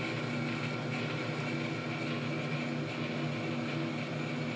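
Delta 14-inch bandsaw running on its jackshaft pulley-and-belt reduction drive, a steady mechanical hum of motor, belts and pulleys. This is a test run to see whether moving the big pulley inward has cut the belt's wiggle.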